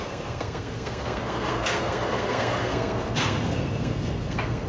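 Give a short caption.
Freight train rolling past.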